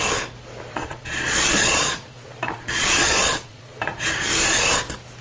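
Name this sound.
card scraper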